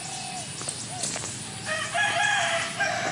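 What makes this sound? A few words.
bird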